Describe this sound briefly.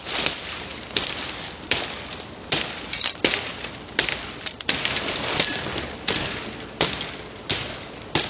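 A 10-inch Gurkha kukri chopping thin (about 1 cm) bamboo stems.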